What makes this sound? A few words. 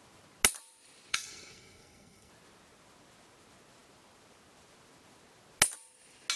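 air rifle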